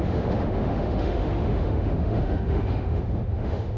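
Big Thunder Mountain Railroad mine-train roller coaster running along its track: a loud, steady rumble of the train's wheels on the rails.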